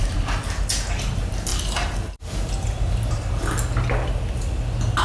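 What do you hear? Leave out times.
Close-miked eating sounds of a person chewing grilled chicken: wet chewing, lip-smacking and tearing meat from the bone in short irregular smacks.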